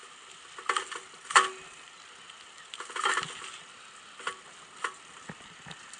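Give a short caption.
Bicycle rolling over rough, cracked asphalt, rattling and clattering in irregular jolts as it goes over bumps, with quieter rolling noise between them.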